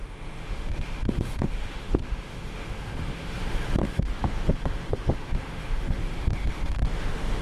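Hi-rail truck's engine running with a steady low rumble as its hydraulic grapple crane swings, with scattered sharp knocks, several coming close together about halfway through.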